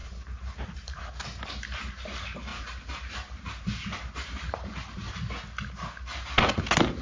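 Labrador retriever puppy eating from a plastic bowl: a quick, wet run of chewing and lapping clicks, with a few louder knocks near the end.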